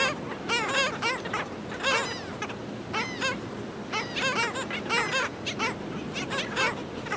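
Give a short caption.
Black skimmer colony calling.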